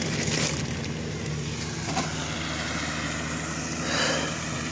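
A motor running with a steady low hum, with a plastic sack crinkling briefly at the start.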